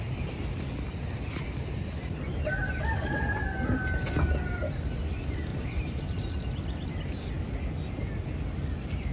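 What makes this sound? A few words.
rooster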